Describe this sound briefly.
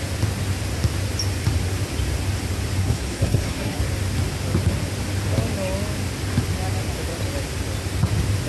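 A volleyball being struck during a rally.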